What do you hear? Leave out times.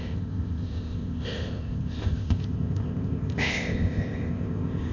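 Steady low drone of a ship's diesel engine running, with a few short splashes of river water.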